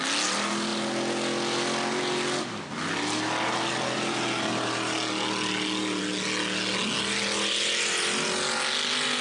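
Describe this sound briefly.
Tube-frame off-road buggy's engine revving hard as it races round a dirt course, the pitch climbing and falling again and again as it accelerates and backs off.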